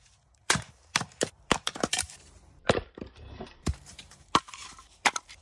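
Firewood being chopped and split with an axe: a series of sharp wooden knocks and cracks, irregularly spaced and some in quick pairs.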